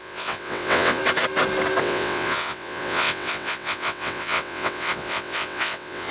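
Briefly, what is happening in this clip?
Stick-welding arc crackling and spattering on steel.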